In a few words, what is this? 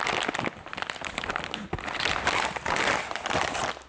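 paper bag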